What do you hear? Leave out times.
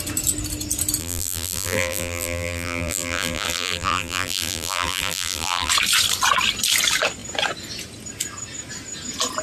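Metal puja plates and bowls being scrubbed and rinsed by hand.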